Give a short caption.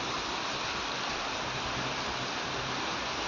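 Storm runoff from heavy rain rushing along a flooded street: a steady, even rush of flowing water.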